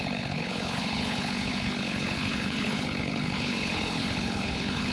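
Stihl MS 462 two-stroke chainsaw running steadily, its engine pitch wavering slightly up and down.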